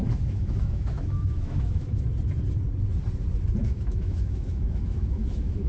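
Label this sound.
train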